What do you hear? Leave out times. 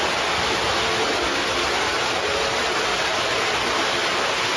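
O gauge model trains running fast around a layout, including the Lionel Polar Express high-speed set: a steady rolling rumble of metal wheels on three-rail track and electric motors.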